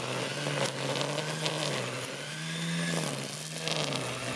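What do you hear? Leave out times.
A 1200 W electric string trimmer running at full speed as its spinning nylon line cuts grass.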